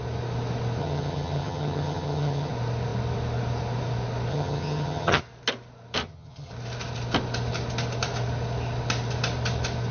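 A steady mechanical hum with a hiss over it, broken about five and a half seconds in by a few sharp knocks, then a quick run of light clicks and ticks near the end from handling in the pot.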